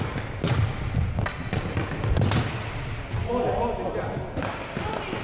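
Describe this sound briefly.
Ball hockey on a hardwood gym floor: sticks clacking against the floor and ball, with many sharp knocks throughout. There are short high squeaks, players shouting and calling out a few times, and the whole echoes in the large hall.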